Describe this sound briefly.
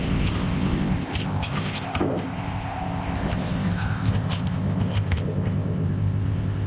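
Rollback tow truck's engine running steadily with its hydraulic winch pulling a wrecked car up the steel bed, with a few metallic clinks of chain and hook.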